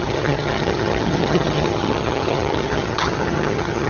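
Potato and aubergine curry simmering in a wok, a steady soft bubbling, with one light click about three seconds in.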